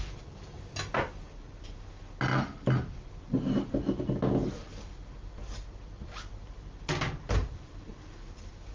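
Kitchen knife knocking on a cutting board while cutting fresh spinach: a few separate knocks, the loudest about two and a half seconds in, then a short stretch of rougher scraping and rustling, and two more knocks later on.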